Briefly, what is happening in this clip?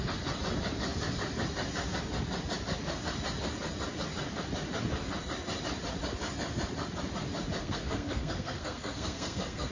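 Onboard sound of a train hauled by steam locomotive 5917, an NSW 59 class 2-8-2, heard at an open carriage window: a steady clatter and rumble of carriage wheels on the rails, mixed with the hiss of steam from the working locomotive ahead.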